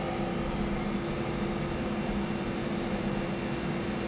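Steady background hum of kitchen machinery: an even, fan-like rushing with one constant low tone.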